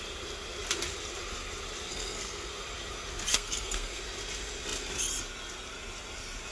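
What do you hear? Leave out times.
AVC 12 V DC centrifugal blower fan running with a steady airy hiss, its airflow fluttering strips of paper that give several brief rustles.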